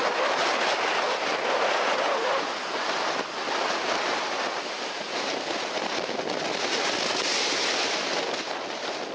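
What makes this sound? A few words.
surf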